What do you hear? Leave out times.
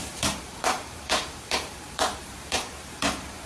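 A cat's paws slapping against an open human palm.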